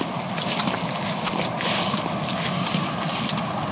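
Footsteps on a dirt trail through tall grass, uneven scuffs and light clicks, with rustling as the walker moves through the grass.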